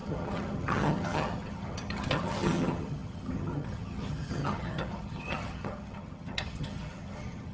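A steady low electrical hum with a few soft, scattered knocks and rustles.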